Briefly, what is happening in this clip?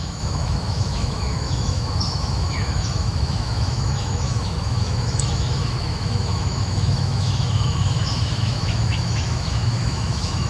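Steady high-pitched insect chorus, crickets or cicadas, running without a break over a low rumble.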